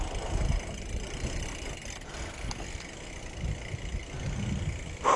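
BMX bike rolling over rubber playground tiles: a low, uneven rumble, with a short burst of sound about five seconds in.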